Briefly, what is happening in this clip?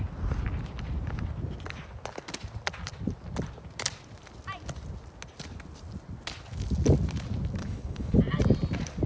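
A rock tumbling down a steep, dry, grassy hillside, bouncing with irregular thuds and sharp knocks as it strikes the ground.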